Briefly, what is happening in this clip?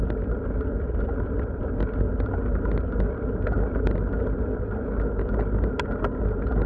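Riding noise from a moving bicycle: a steady deep wind rumble on the microphone, with tyre and road noise and frequent small rattles and clicks from the bike over the surface.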